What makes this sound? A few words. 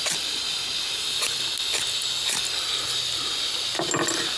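hiss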